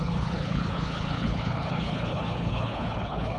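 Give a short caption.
Outdoor ambience.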